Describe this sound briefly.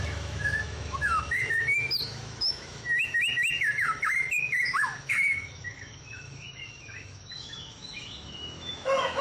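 White-rumped shama singing in a cage.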